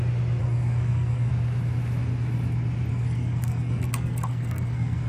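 Steady low electric-motor hum, unchanging throughout.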